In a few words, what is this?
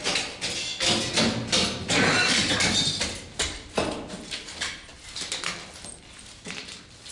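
footsteps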